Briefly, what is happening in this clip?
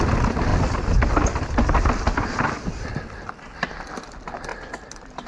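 Mountain bike ridden down a rough enduro trail: wind rushing over the microphone, tyres on dirt and rock, and the bike rattling and knocking over bumps.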